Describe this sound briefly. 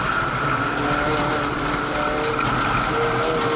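Ford Focus 2.0-litre naturally aspirated four-cylinder engine pulling hard, heard inside the cabin.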